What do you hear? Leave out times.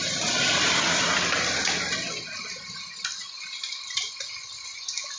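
Heavy rain mixed with hail falling on wet, puddled ground.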